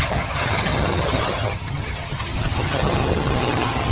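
Lake water splashing and sloshing as people wade through it, with a low rumble on the microphone from about halfway through.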